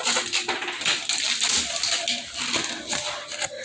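Plastic Ziploc bag crinkling and rustling in irregular crackles as cookies are put into it and it is handled, with one louder crackle a little before halfway.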